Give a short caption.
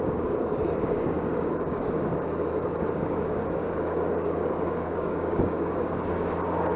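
Touring motorcycle cruising at a steady speed: a constant engine hum and road noise picked up by a microphone inside the rider's helmet chin guard, with a few sharp clicks.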